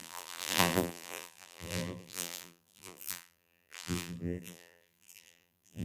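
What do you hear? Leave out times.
Adhesive aluminium foil tape crinkling as it is cut with scissors and pressed by hand around the crimped end of metal oil paint tubes.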